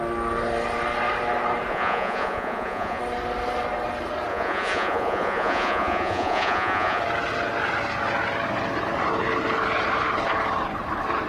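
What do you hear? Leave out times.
Kawasaki OH-1 light helicopter flying past low overhead. Its twin turboshaft engines whine over the rotor noise, with several tones that shift in pitch as it manoeuvres.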